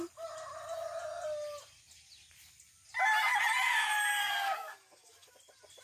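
Roosters crowing: one crow runs through the first couple of seconds, then a second, louder crow starts about three seconds in and lasts about a second and a half.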